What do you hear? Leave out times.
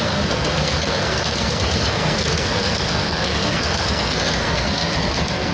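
G-scale model freight train behind USA Trains EMD F-unit diesels, rolling steadily over sectional track laid on a hardwood floor: an even rumble of metal wheels on the rails with light, scattered clicks as the cars cross the rail joints.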